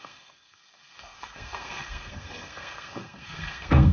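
Wooden interior door of a log cabin being handled, with two loud thumps close together near the end. Before that there is a brief drop to silence, then faint rustling of movement.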